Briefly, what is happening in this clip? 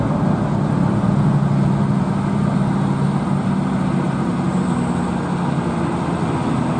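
Diesel engines of several heavy trucks running as they pass one after another on a climbing road, a continuous steady engine drone with road noise.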